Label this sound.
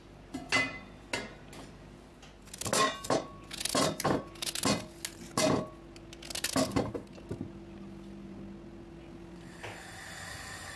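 pouring water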